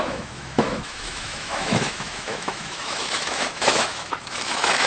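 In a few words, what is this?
aluminium foil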